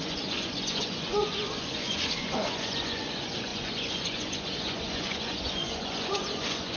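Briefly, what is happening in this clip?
Birds chirping over a steady hiss, with scattered light clicks.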